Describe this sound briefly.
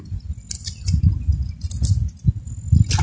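Uneven low rumble with many scattered sharp clicks and crackles around a smouldering bed of charcoal embers.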